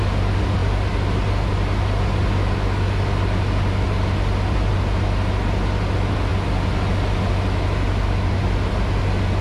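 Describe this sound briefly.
Cessna 152's four-cylinder Lycoming engine and propeller running steadily in cruise flight, heard from inside the cockpit as an even low drone.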